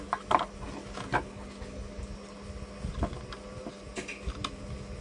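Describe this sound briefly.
Light clicks and taps from multimeter probes and a plastic wire-harness connector being handled against a TV mainboard.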